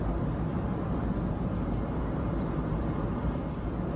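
Steady low rumble inside a Boeing 777-300ER's cabin in flight: the drone of its GE90 engines and rushing air.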